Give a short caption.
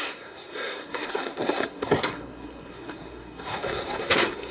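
Handling noise: several sharp knocks and clicks with some rustling.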